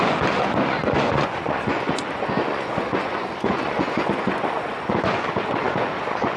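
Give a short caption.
Aerial fireworks display in a dense barrage: many rapid, overlapping bangs and crackles from shells bursting one after another.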